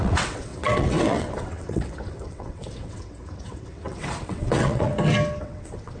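A few light clinks and knocks of a bowl and cookware being handled at the stove, spread out with quiet stretches between, a couple of them leaving a short ring.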